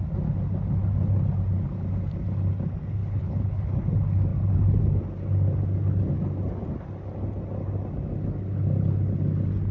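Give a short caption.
Motorboat engine running steadily at low speed, a constant low hum, with wind buffeting the microphone.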